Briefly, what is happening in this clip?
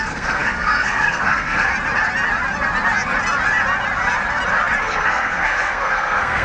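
A large flock of Canada geese calling all at once, a dense steady din of many overlapping honks.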